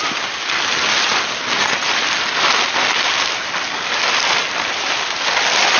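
Tent fabric rustling and swishing as the fly is pulled and draped over the tent, with louder swells about two and a half and five and a half seconds in.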